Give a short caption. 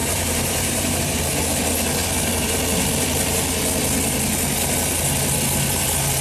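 Dart Big M 540 cubic-inch big-block Chevy V8, fuel-injected with a Holley HP EFI system and running on E85, idling steadily during its first start-up runs.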